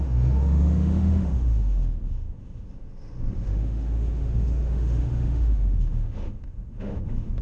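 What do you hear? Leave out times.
Willys CJ-2A jeep's four-cylinder engine working under load off-road, revving up and easing off several times as it climbs steep dirt piles.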